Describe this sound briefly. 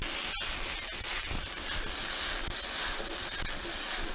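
Vegetables sizzling in a hot skillet as the pan is pulled out, tossed and slid back in.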